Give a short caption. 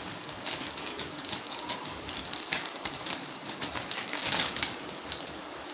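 Thin plastic bag worn over the hand as a glove, crinkling irregularly as the hand pats and rolls mashed potato mixture into shape on a steel plate.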